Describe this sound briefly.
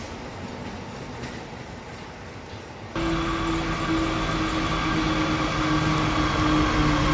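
Container wagons of a freight train rolling past, with a few wheel clicks over the rail joints.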